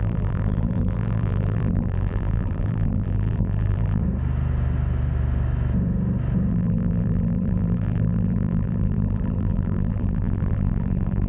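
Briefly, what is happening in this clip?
BMW F900XR motorcycle's parallel-twin engine running at low speed, its note rising and falling with the throttle.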